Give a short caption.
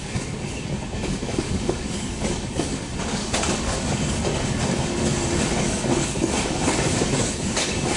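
Passenger express train running at speed, heard from inside a coach: a steady rumble with the wheels clattering over rail joints.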